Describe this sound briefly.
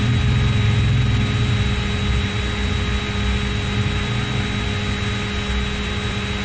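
Steady electrical hum and hiss of the recording background.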